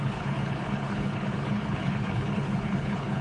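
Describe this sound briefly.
An engine idling, heard from inside a car's cabin: a steady low hum that does not change.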